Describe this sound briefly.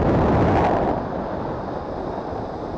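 Wind buffeting a camera's microphone carried along at cycling speed.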